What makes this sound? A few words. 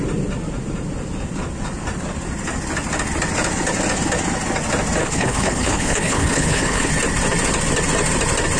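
car engine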